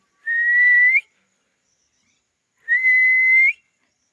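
A pet parakeet whistling twice. Each whistle is a long, level note that flicks upward in pitch at the end, and the two come about two and a half seconds apart.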